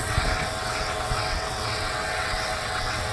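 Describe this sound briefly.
Electric shaver with its trimmer tip buzzing steadily as it is run over the hair, the hum swelling and easing a little as it moves.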